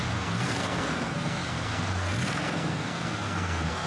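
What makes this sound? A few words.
car engine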